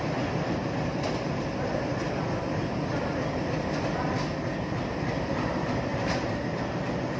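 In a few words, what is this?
diesel locomotive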